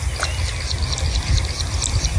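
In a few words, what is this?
bird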